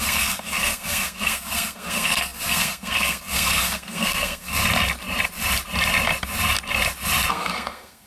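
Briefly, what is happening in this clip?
Paint roller on a wooden extension pole rolling paint across a ceiling in repeated back-and-forth strokes, a rhythmic rubbing.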